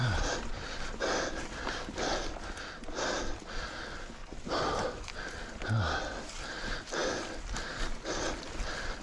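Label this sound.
breathing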